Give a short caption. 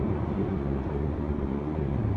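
Boeing 737-8 MAX's CFM LEAP-1B turbofans running at low taxi thrust: a steady whine and hum over a low rumble.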